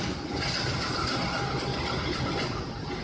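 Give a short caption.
CC203 diesel-electric locomotive rolling slowly past at close range, its engine rumbling steadily with wheel-on-rail noise and a few clanks.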